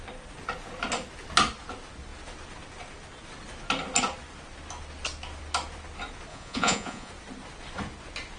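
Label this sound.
metal tools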